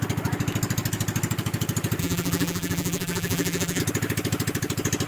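Small boat's engine running steadily as the boat gets underway, a rapid even chugging.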